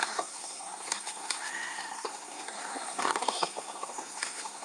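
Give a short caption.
Dry leaf litter and soil rustling and ticking as a male red spurfowl scratches and pecks on the forest floor.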